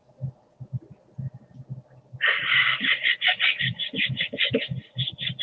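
A woman laughing: a rapid, pulsing run of laughter that starts suddenly about two seconds in and keeps going, after quiet breathy sounds.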